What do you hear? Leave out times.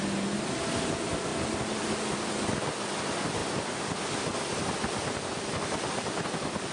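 Steady rush of wind on the microphone and water hissing past a motorboat under way.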